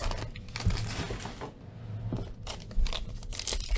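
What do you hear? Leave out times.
Foil wrappers of Phoenix Football trading-card packs being torn open and crinkled, in three main bursts, with the cards handled and flicked through in between.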